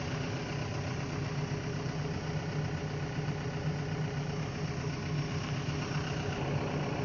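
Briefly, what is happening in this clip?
Diesel engine of a Volvo EC140 LC hydraulic excavator idling steadily.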